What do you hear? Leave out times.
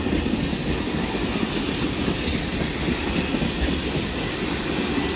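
Freight train tank cars rolling past a grade crossing: a steady rumble of steel wheels on rail.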